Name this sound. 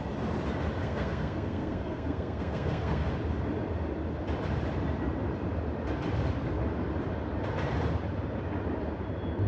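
freight train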